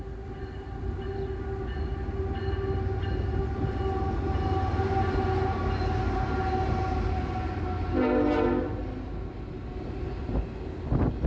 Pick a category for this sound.
Sound effects > Vehicles